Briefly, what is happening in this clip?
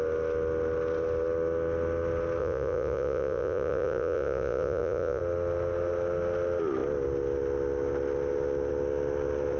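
Turbocharged dirt bike engine of a small go-kart under full throttle.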